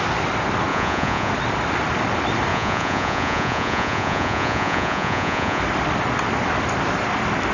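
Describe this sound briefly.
Steady outdoor background noise, an even hiss like distant traffic or wind, with no calls or other clear events.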